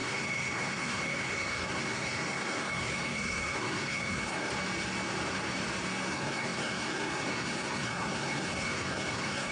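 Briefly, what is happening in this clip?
Benchtop oscillating spindle sander running with a shop vacuum drawing dust from it: a steady rush of air with a constant high whine.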